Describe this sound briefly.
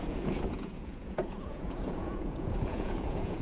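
Steady rush of wind and knobby tyres on a dirt trail as a Luna X2 electric mountain bike is ridden downhill.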